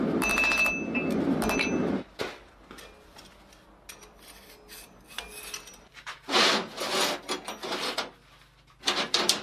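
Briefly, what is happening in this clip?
A hammer striking red-hot steel on an anvil.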